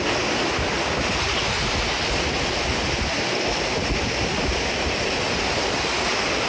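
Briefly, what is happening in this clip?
Fast mountain river rushing over boulders in rapids, a steady, dense sound of whitewater.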